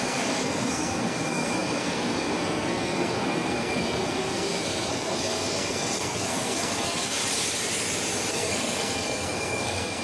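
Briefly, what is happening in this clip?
N700-series Shinkansen accelerating out of the station past the platform.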